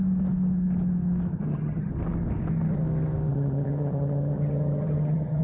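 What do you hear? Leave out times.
Motorcycle engine running steadily at road speed, with wind rushing past.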